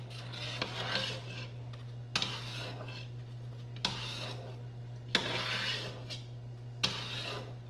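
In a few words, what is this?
spoon stirring pot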